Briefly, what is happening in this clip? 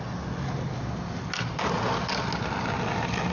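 Skateboard wheels rolling on smooth concrete.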